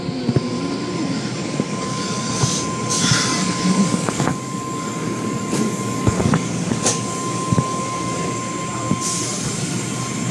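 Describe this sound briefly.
Automatic car-wash machinery working over a car, heard from inside the car: water spray and brushes and cloth strips washing over the body, over a steady machine hum. Scattered knocks and slaps run through it.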